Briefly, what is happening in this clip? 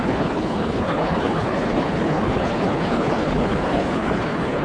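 Surf breaking and washing on a sandy beach in a steady, even rush, with wind rumbling on the microphone.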